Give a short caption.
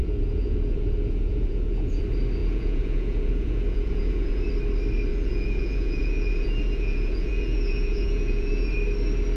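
LINT 41 diesel railcar heard from the driver's cab: a steady low engine rumble with a constant hum as the train slows and stands at a station platform.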